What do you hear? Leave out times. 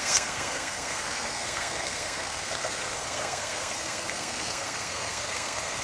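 Floodwater running steadily through woodland like a shallow stream, an even rushing of moving water. Several sharp snaps break through it.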